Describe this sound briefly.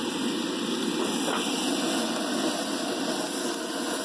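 Coleman two-burner propane stove's burner running with a steady hiss under a cast iron skillet of hot, smoking bacon fat.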